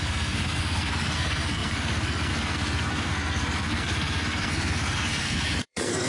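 Heavy cyclone rain and wind hissing steadily over a low, even rumble with a fast flutter. The sound cuts off abruptly near the end.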